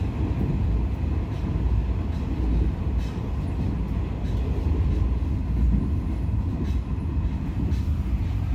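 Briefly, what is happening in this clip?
Passenger train running on the rails: a steady low rumble with faint, irregular clicks from the wheels and track.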